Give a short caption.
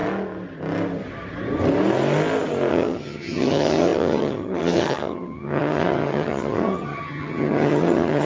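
Dodge Charger doing donuts.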